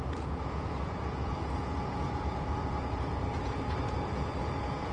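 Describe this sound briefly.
Freight train rolling past, its cars making a steady low rumble that grows slightly louder.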